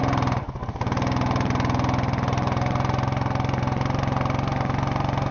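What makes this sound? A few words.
vehicle engine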